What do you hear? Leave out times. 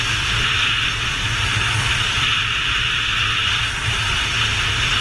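Steady wind rush and road noise at a motorcycle-mounted camera while riding at a constant speed, with a low engine rumble underneath.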